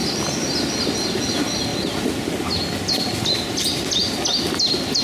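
A songbird singing: a quick twittering run of high notes, then from about halfway a string of short down-slurred notes repeated about three times a second. Footsteps rustle on the forest floor underneath.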